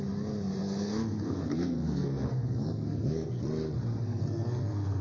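Off-road race vehicles' engines revving hard on a dirt track. The engine pitch holds for about a second, then climbs and drops again and again, as in rapid throttle changes and gear shifts.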